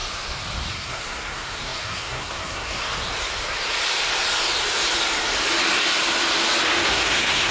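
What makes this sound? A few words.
steam locomotive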